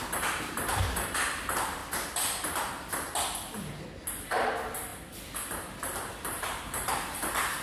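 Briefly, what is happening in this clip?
Table tennis rallying: the celluloid-type ball clicking in quick succession off rubber paddles and the table tops, with overlapping rallies and people talking.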